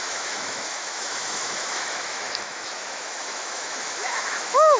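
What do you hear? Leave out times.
Whitewater river rapids rushing steadily around a paddled inflatable kayak.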